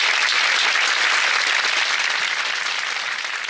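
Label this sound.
applause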